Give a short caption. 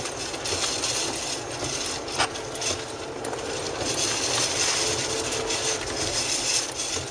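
Steady rushing noise of wind and tyres on a wet road, heard from inside a moving car.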